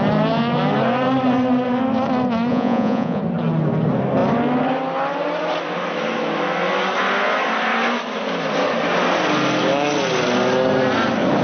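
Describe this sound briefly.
Rallycross cars racing: several engines revving hard, their pitch rising and falling through gear changes and corners.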